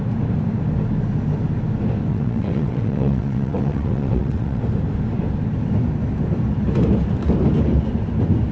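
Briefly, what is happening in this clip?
Running noise heard inside a 485-series electric express train car at speed: a steady low rumble of wheels on rail. Sharp clicks come through now and then.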